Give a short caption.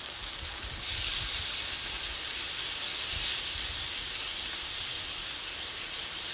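Diced potatoes and meat sizzling steadily on a hot skottle griddle, with steam coming off the meat.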